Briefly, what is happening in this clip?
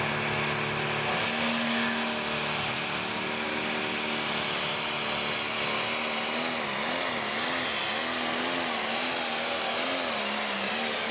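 Turbocharged International light pro stock pulling tractor's diesel engine running flat out while dragging a weight-transfer sled.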